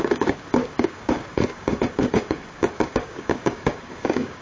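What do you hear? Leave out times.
Cardboard figurine box handled by hand.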